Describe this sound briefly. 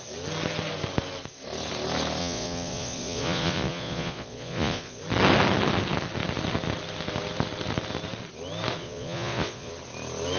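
Backpack brush cutter's small engine running and revving up and down over and over as the spinning head cuts grass.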